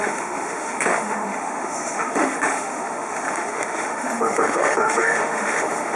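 Kitchen handling noise on a worktop: a sharp knock about half a second in and another a little later, then a quick run of clinks and knocks with a brief ringing, over a steady room background.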